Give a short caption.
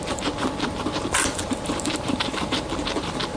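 Two guinea pigs biting and chewing watermelon flesh: a steady run of small crunches and clicks.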